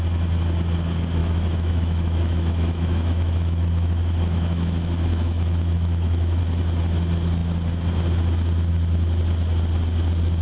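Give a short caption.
Cabin noise of a de Havilland Canada DHC-6 Twin Otter in flight: the steady, loud drone of its two Pratt & Whitney Canada PT6A turboprop engines and propellers.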